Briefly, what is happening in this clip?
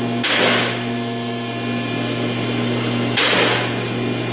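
Two-post 9,000-pound car lift raising a loaded vehicle.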